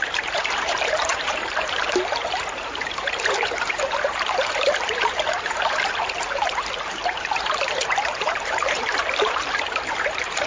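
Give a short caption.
Water pouring from a spout into a koi pond: a steady splashing trickle made of many small droplet splashes on the water surface.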